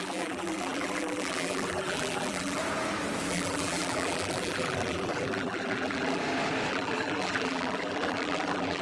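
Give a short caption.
A pack of non-wing sprint cars racing on a dirt oval, their engines running loud and continuously.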